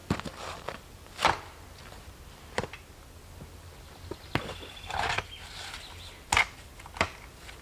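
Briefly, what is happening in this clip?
Stones being handled and set in a dry stone wall: irregular knocks and clacks of stone on stone.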